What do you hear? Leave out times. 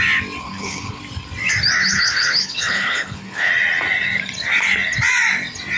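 Birds calling across open farmland: several bouts of rapid, high chirping trills and many shorter calls, with crows cawing.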